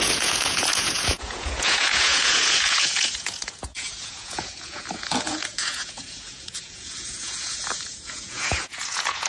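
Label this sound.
food packet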